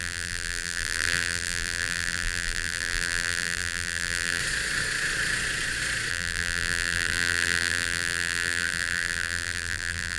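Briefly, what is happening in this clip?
Onboard sound of a racing go-kart's sealed Predator 212 cc single-cylinder engine held at speed, its note swelling slightly now and then, over a rough low rumble of wind on the camera.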